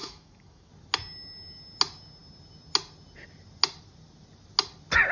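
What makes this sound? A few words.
ticking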